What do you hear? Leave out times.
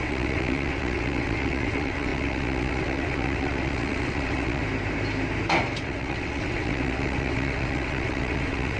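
Heavy-equipment diesel engine running steadily.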